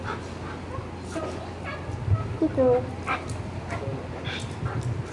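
German Shepherd police dog whimpering faintly in short calls, the clearest about two and a half seconds in, with scattered light clicks and taps.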